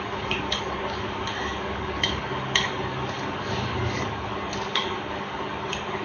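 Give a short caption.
Chopsticks clicking against a ceramic bowl while eating noodles: about seven light, irregular clicks over a steady low hum.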